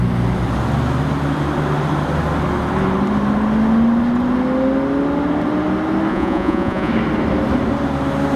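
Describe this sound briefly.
McLaren 720S twin-turbo 4.0-litre V8 running.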